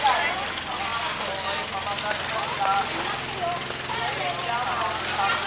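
A boat engine running with a steady low hum, under people's voices talking and calling.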